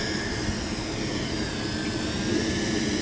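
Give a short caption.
Tarantula X6 drone's propellers and motors whining as it flies overhead, the pitch rising and falling over and over as it manoeuvres and passes by.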